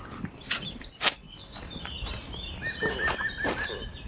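Footsteps and scattered clicks on a paved path. About three seconds in, a small bird sings a quick run of about six repeated notes.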